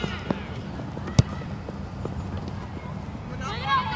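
Outdoor soccer-field background noise with a single sharp knock about a third of the way in. Near the end, spectators break into high-pitched shouts.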